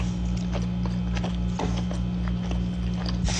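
A person chewing a mouthful of cheeseburger slider: soft wet mouth clicks and smacks, with a louder smack about one and a half seconds in and another near the end, over a low steady hum.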